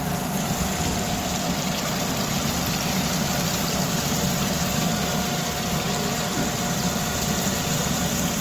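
Mini centrifugal honey moisture-reduction machine running: its electric motor and pump give a steady machine hum with a couple of faint steady tones. The machine is in its water-separation stage, removing water from the honey after the gas bubbles have been cleared.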